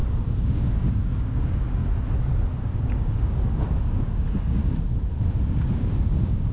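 Steady, loud wind rumble buffeting the microphone, with a couple of faint ticks in the middle.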